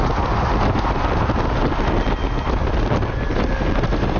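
Steady wind noise on the microphone over the engine and road noise of a Honda GL1500 Gold Wing motorcycle cruising at highway speed, its flat-six engine running evenly.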